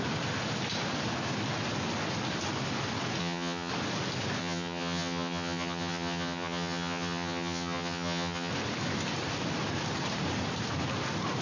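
Steady rain falling, an even hiss with a few scattered drop ticks.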